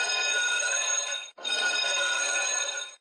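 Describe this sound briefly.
A school bell ringing, one short recording looped over and over.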